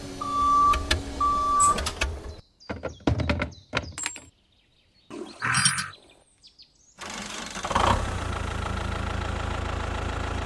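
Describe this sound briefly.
Tractor engine idling with a steady hum.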